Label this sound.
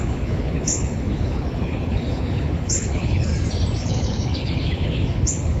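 bird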